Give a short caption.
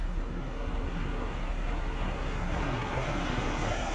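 Grain truck's engine idling steadily.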